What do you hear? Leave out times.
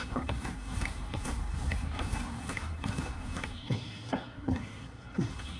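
Food-preparation sounds on a wooden table.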